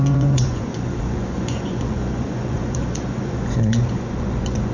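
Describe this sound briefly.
Scattered light clicks and taps of a small circuit board and pliers being handled on a workbench, over a steady low hum.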